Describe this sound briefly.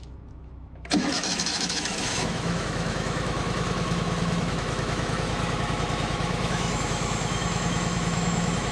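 A couple of sharp clicks at the control panel of a Wood-Mizer LT35 portable sawmill.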